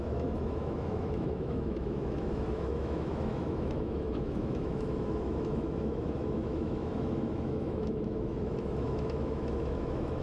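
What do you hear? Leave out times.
Mack Granite plow truck's diesel engine running steadily under way, heard from outside the cab beside the wing plow as it pushes snow along the road. A constant loud drone, with a few tones in it drifting slightly in pitch.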